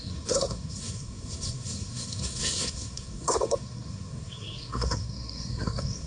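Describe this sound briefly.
Steady high-pitched insect drone.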